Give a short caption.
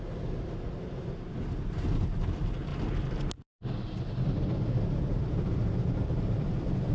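An automatic car wash heard from inside the car: water spray and the wash brushes and cloth strips scrubbing over the body and windshield make a steady rushing noise.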